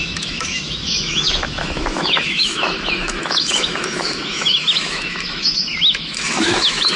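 Birds chirping: many short, high, overlapping chirps and calls over a faint outdoor background. A few faint clicks, and a louder knock about two thirds of the way in.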